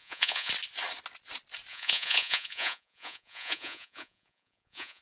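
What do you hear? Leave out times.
Slime Japan's Starry Night slime being stretched, folded and squeezed by hand, giving irregular bursts of crackling and squishing.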